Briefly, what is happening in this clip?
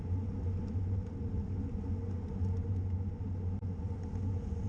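Steady low rumble of wind and road noise on a rider's onboard camera microphone while riding a bicycle at race speed.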